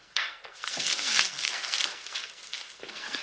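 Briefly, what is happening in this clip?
A run of irregular clattering, knocking and rustling noises.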